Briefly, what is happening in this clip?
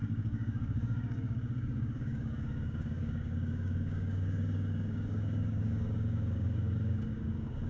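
Motor scooter engine running steadily, heard from on the scooter itself.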